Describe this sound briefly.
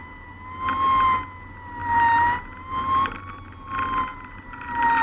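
Fire engine's siren winding up and down in a slow wail, with repeated blasts of its air horn layered over it, heard from inside the cab while responding.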